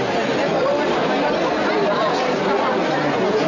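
A dense crowd chattering, many voices talking over one another at a steady level.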